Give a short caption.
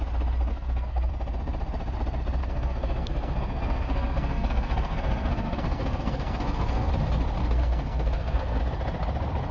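Ffestiniog Railway narrow-gauge steam train passing: the locomotive working and the coach wheels running on the rails.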